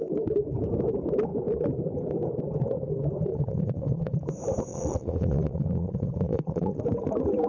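Scuba diver's exhaled bubbles rumbling and gurgling past an underwater camera, with many small clicks and a short regulator hiss about four seconds in.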